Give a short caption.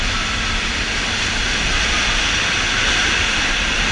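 Steady rush of churning water in the channel of a river rafting ride, heard from aboard the moving raft, with a low rumble underneath.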